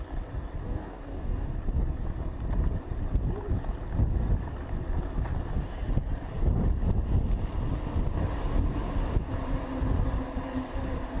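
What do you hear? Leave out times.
Wind rushing over a GoPro's microphone on a mountain bike riding down a dirt singletrack, with a low rumble and irregular knocks as the bike bounces over the trail.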